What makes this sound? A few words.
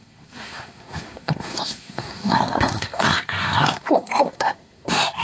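dog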